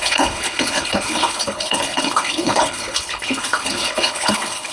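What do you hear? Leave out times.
Hand ratchet with an extension working a fitting on a hydro boost power-steering line: irregular clicking and metal clinks of the tool.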